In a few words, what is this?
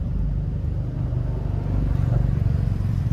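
engine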